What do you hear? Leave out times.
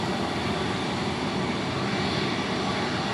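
Boeing 737-400's two CFM56-3 turbofan engines running at low taxi thrust as the freighter taxis past. The jet noise is steady, with a few faint held whining tones.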